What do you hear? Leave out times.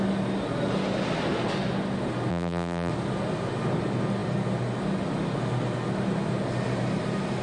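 Steady hum of car-assembly-plant machinery and air handling, with a low drone under it.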